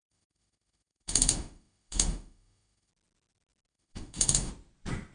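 Computer mouse clicks and desk handling sounds in a handful of short separate bursts, starting about a second in and coming closer together near the end. There is dead silence between them.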